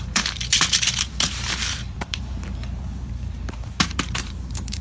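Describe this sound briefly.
Fidget toys, among them an infinity cube, being handled and set down on paper sheets: scattered clicks and taps in bunches, with some paper rustling.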